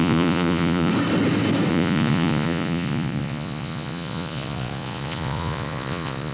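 A train passing a level crossing, a loud steady rushing rumble that dies away about halfway through. Then a car's engine speeds up with a rising whine as the car moves off.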